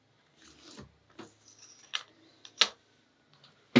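Clear plastic ruler being moved over drawing paper: a short rustle of paper about half a second in, then three sharp clacks as the ruler is set down and tapped into place, the last and loudest near the end.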